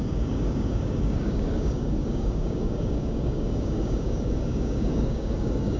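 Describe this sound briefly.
Jet airliner cabin noise during the landing rollout: a loud, steady rumble with a high engine whine that slides down in pitch and later rises again.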